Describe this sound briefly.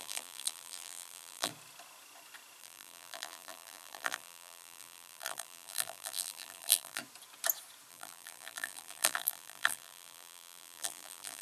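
Irregular small clicks and taps of wires being handled and worked into a screw terminal strip in an electrical control cabinet.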